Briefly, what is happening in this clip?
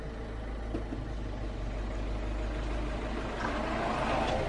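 A car engine running as the car manoeuvres out of a carport.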